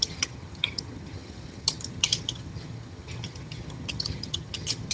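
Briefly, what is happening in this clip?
Computer keyboard being typed on: light, irregular key clicks.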